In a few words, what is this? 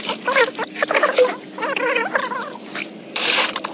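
hose handling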